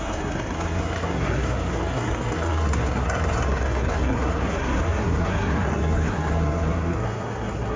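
Tata pickup truck's diesel engine running, then pulling away down the lane, its low rumble easing a little near the end.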